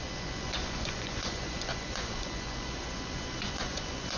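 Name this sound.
computer mouse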